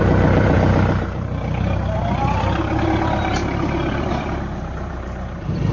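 Kubota MU4501 tractor's diesel engine running steadily just after being started with the key. The sound drops a little about a second in and changes again near the end.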